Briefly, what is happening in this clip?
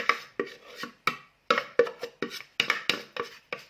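A utensil scraping a sticky minced-meat mixture out of a clear bowl into a white enamel pot.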